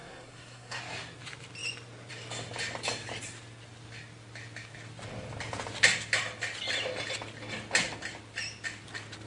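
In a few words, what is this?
soil handling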